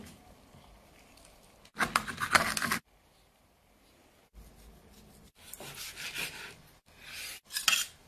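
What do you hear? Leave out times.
A string of short cutting, scraping and clinking sounds, with quiet gaps between them: a knife and kitchen scissors working on abalone in its shell and on a cut-open king crab leg, metal on shell.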